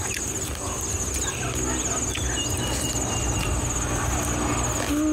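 Steady high-pitched insect trilling with a few light clicks, and about five seconds in a short hummed 'mmm' from a person eating, the loudest sound.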